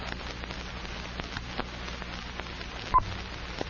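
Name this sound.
static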